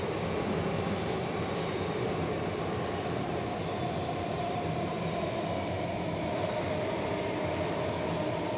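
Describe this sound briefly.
SBS Transit C751C metro train running, heard from inside the car: steady rumble of wheels on rail with a whine from the traction motors.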